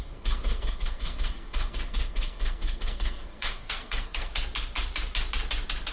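Artist sponge loaded with blue craft paint dabbed rapidly against model wall panels taped to cardboard, a quick run of soft taps several times a second that stops near the end. The sponge is blotting on paint to weather the siding.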